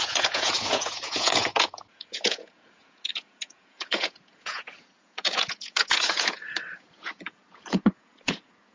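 Gear being packed into a hard plastic cargo case: the nylon life jackets and their straps rustle as they are pushed in, then the lid is shut with a few sharp clicks near the end as its latches snap closed.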